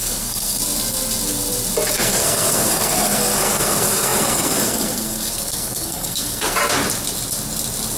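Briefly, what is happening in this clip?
Beef steak sizzling as it cooks.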